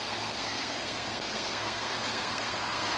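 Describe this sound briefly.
Freight train cars rolling past, a steady hiss of steel wheels on the rails.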